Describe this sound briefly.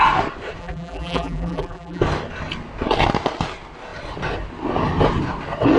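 Close-up biting and chewing of a flaky sheet of frozen whipped ice, giving an irregular run of crunches with wet mouth sounds between them.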